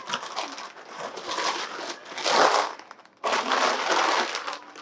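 Crinkly plastic snack bags being handled, squeezed and crumpled, in irregular bursts of rustling. The longest and loudest crinkling comes from about three and a half seconds in.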